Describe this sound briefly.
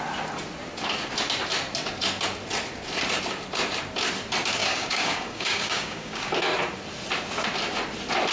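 A manila paper envelope being opened and its papers pulled out and handled: a run of short rustles and crinkles.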